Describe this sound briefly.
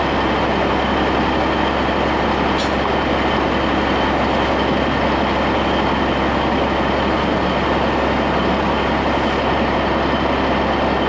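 Diesel semi-truck engine idling steadily, with a few sharp knocks over it.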